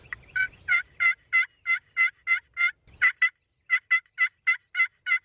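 Hand-held turkey call worked by a hunter in a long, loud series of evenly spaced hen yelps, about three a second, with a short break and a knock about three seconds in. It is aggressive calling to fire up and draw in a gobbler.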